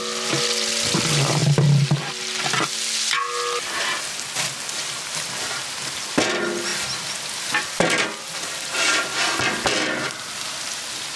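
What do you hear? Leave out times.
Sliced onions sizzling in oil in a large metal pot, stirred with a long metal ladle that scrapes and knocks against the pot again and again.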